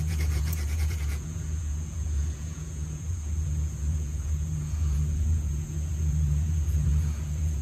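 Hand drill spinning, a basswood drill plug rasping against a cedar hearth in quick rhythmic strokes, stopping about a second in. A steady high insect drone continues throughout over a low rumble.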